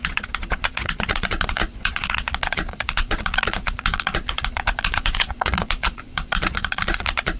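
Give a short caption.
Continuous fast typing on a Feker/Boyi IK87 tenkeyless mechanical keyboard fitted with KL Moon V2 linear switches on switch pads and Programmer Cherry-profile dye-sub PBT keycaps.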